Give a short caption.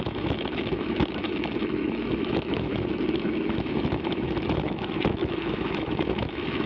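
Mountain bike riding over a rough dirt track, heard from a camera mounted on the rider: steady wind and tyre rumble, with scattered small knocks and rattles from the bumpy ground.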